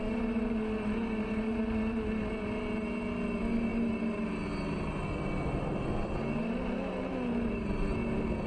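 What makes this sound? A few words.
quadcopter drone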